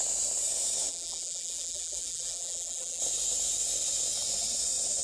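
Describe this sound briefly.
Small geared DC drive motors of an Arduino robot car whirring in short runs as it drives and turns across a wooden floor, over a steady high hiss.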